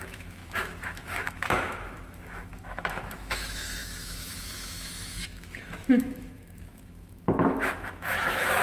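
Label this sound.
shaving cream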